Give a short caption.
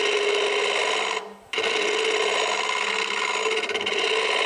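Wood lathe spinning an elm bowl with a steady hum.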